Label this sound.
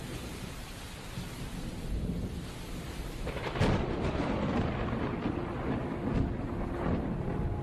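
rain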